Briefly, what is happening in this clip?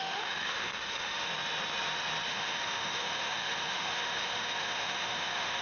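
Cordless drill boring a hole through a glazed ceramic tile.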